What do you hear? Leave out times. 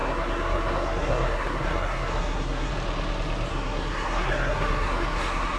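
LKT 81 Turbo forestry skidder's turbo diesel engine running steadily.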